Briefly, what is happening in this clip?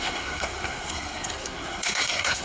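Hands squishing and turning raw chicken pieces in a wet yogurt-and-spice marinade in a steel pot.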